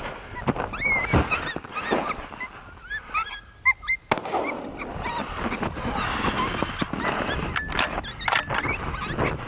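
Footsteps crunching through snow at a walking pace, with short pitched calls that bend in pitch scattered among them, and one sharp click about four seconds in.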